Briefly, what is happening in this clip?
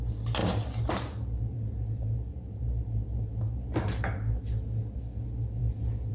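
Sheets of construction paper and a marker handled on a wooden table.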